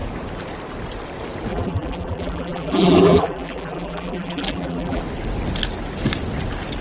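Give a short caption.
Gray wolves calling.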